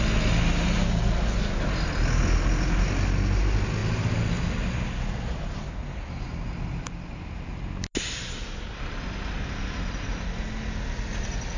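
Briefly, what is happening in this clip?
Diesel city bus engine running loud as the bus pulls away.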